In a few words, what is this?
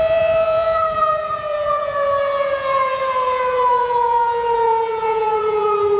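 warning siren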